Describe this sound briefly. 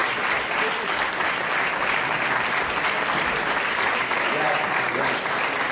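Large audience in a hall applauding, a long steady round of clapping.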